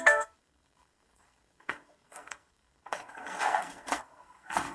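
A VHS cassette pushed into the front-loading slot of a Panasonic NV-SJ200 video cassette recorder: a couple of light plastic clicks, a second-long sliding scrape, then two sharp clunks as the loading mechanism takes the tape in.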